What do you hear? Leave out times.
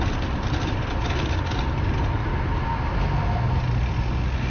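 Wind rushing over the microphone and road noise while riding a bicycle.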